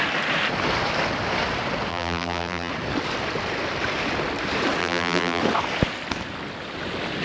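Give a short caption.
Wind buffeting the microphone over the steady rush of water along the hull of a sailing yacht under way.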